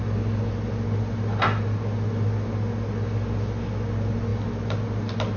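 Steady low electrical hum, with one sharp click about one and a half seconds in and a few faint ticks near the end from a plastic eyeshadow palette being handled.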